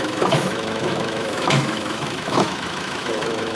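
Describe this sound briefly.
Caterpillar backhoe's diesel engine running steadily, its note dipping and rising again and again as the hoe arm works.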